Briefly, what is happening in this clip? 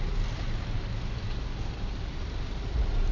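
Steady city street traffic noise, mostly a low rumble with no distinct events.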